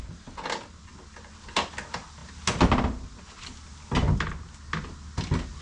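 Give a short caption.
Heavy hammer blows on the crash-bent steel of a BMW 335i's door opening, about ten irregular strikes, knocking the metal out so a replacement door will fit.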